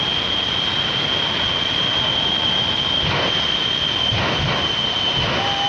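Shockwave jet truck's three jet engines running with a steady high whine, with three afterburner blasts about a second apart in the middle.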